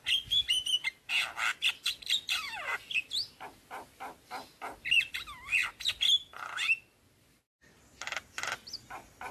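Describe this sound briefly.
Javan myna singing in long, rapid runs of chattering clicks, whistles and squawks, broken by two short pauses.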